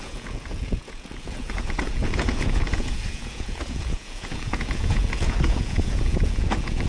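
Electric mountain bike rolling down a wet, leaf-covered trail: tyres crunching over leaves and the bike rattling with many quick clicks and knocks, over a low rumble of wind on the microphone.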